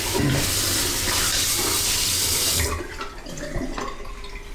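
Water running from a bathroom sink tap over hands being washed. The steady splashing hiss stops abruptly about three seconds in, leaving a few faint small sounds.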